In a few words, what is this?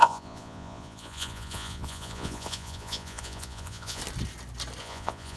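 water spray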